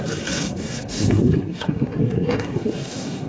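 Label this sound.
pizza peel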